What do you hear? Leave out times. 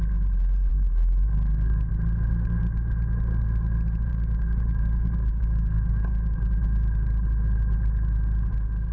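ATV engine running steadily under way, with a heavy low rumble.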